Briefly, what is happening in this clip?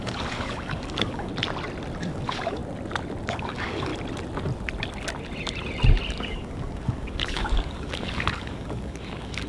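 Small choppy waves lapping and slapping against a small inflatable boat.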